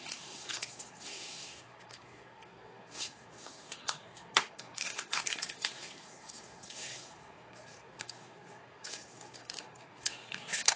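Trading cards being handled by hand: short, faint scrapes, rustles and clicks of cardstock sliding against cards and sleeves, in scattered bursts with quiet gaps.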